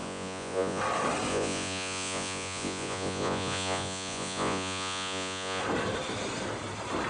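Steam locomotive No. 207 moving slowly along the track, with a steady hiss of steam over the rumble and clatter of the wheels on the rails.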